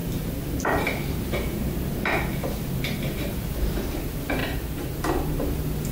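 A few faint, separate metallic clicks, about four spaced a second or two apart, from a hand wrench turning bolts on the taper attachment of a lathe.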